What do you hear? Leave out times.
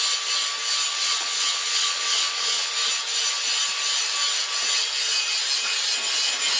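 A motor-driven machine running steadily: a dense whirring hiss over a steady hum, pulsing slightly in loudness.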